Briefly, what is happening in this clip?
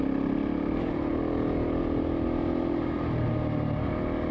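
KTM motorcycle engine running under way.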